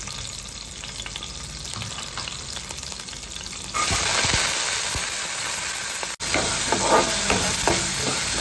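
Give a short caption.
Hot oil sizzling in a metal kadhai with green chillies and cumin and mustard seeds.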